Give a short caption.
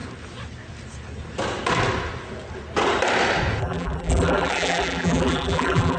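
Squash rally: the ball cracks off rackets and the court walls, each hit ringing in the enclosed court, with sneakers squeaking briefly on the hardwood floor between hits.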